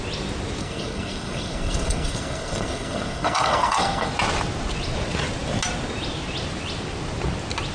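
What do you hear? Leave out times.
Forest ambience.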